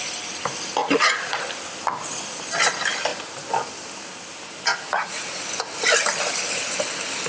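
Strips of bell pepper sizzling in their reduced sauce in an aluminium frying pan while a metal slotted spatula stirs them, with irregular scrapes and clicks of the spatula against the pan.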